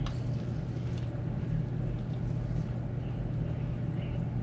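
Steady low hum of a running electric floor fan, with a couple of faint clicks near the start as food is picked off a ceramic plate.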